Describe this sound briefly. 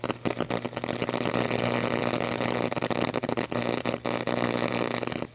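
High-current electric arc in molten rock salt, crackling and sputtering loudly over a steady low hum.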